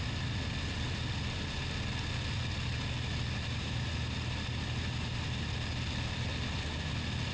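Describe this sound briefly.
Avro Lancaster bomber's four Merlin V12 piston engines running steadily on the ground, propellers turning, with no change in engine speed.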